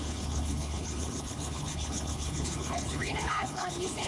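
Robinson R44 helicopter running on the helipad, its six-cylinder piston engine and rotor giving a steady low hum with a rapid, even beat. A voice speaks from about three seconds in.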